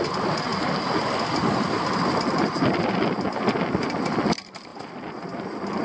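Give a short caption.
Wind rushing over the microphone with road rumble from a downhill ride. It swells as speed builds and drops away abruptly several times.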